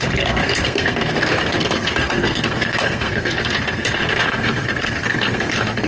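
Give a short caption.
Ride on a two-wheeler along a paved road: steady road and wind noise full of irregular rattling clicks.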